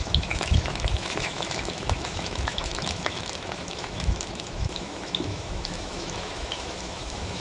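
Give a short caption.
Corn pakoras deep-frying in hot oil in a kadhai: a steady dense sizzle and crackle of popping oil.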